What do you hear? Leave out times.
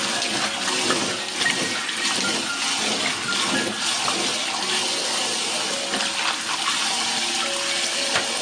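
Tap water running into a stainless steel bowl of water while hands swish and rub wasabi stems to wash them.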